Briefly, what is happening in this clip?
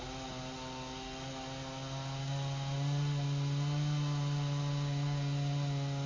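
Chainsaw running at high revs.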